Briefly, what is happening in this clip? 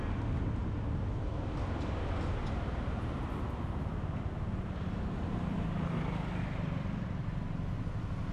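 Steady ride noise from the back of a moving motorbike: the motorbike's engine, wind rushing over the microphone and surrounding car traffic.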